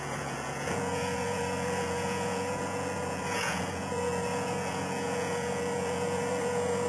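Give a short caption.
Skid steer loader's engine running at steady revs while the fork grapple handles logs and brush.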